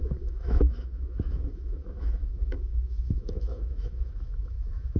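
Underwater sound picked up by a submerged camera: a steady low rumble with scattered sharp clicks and knocks, the loudest about a second in.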